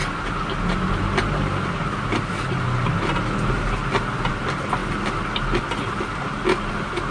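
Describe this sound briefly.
Light clicks and scrapes of wooden chopsticks against a stainless steel bowl of rice as it is stirred and picked at.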